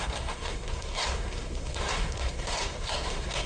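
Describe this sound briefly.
Deck of playing cards handled and shuffled by hand: irregular soft flicks, snaps and rustles of card on card, over a steady low hum.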